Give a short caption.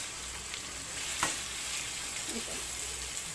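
Prawns and onion masala sizzling in a pan while a spatula stirs and scrapes them, the prawns being dry-fried in the spices without water.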